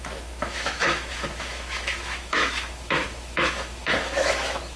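Wooden spoon stirring a thick sour cream and salsa mixture in a mixing bowl, scraping and knocking against the bowl in a series of short, sharp strokes. The strokes come about every half second in the second half, the loudest about two and a half seconds in.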